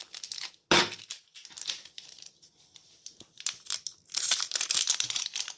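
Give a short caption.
Soap wrappers being torn open and crinkled in four long stretches, each ended by a sharp clack as a bare bar is set down on the plate.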